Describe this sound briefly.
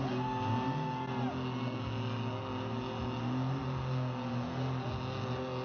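Lifted mud truck's engine running hard under load in a tug pull.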